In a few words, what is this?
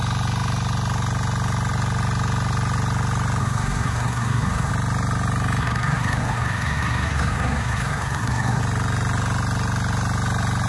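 tiller engine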